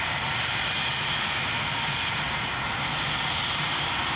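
Jet engines of a Germanwings Airbus narrow-body airliner rolling out on the runway after landing: a steady rushing hiss with a low rumble underneath.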